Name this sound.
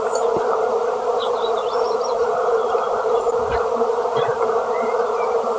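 bees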